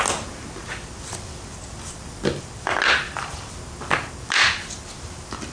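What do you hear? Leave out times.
Macaron shells being picked up and set down on a Teflon sheet over a metal baking tray.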